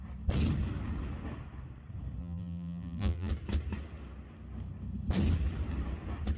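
A main battle tank's main gun firing: loud blasts about half a second in, again around three seconds with a cluster of sharp cracks, and near five seconds, with the engine's low rumble running between the shots.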